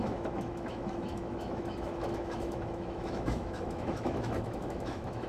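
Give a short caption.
113 series electric multiple unit (7700 subseries) running between stations, heard inside the car: a steady rumble with the clickety-clack of wheels over rail joints.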